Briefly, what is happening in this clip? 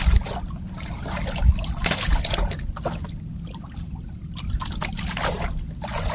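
Sea water sloshing and splashing against a small fishing boat in irregular bursts, over a steady low rumble.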